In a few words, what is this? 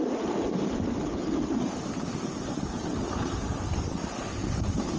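wind noise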